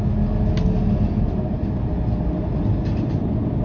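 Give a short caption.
Mercedes-Benz O530 Citaro Facelift city bus heard from inside the passenger saloon on the move.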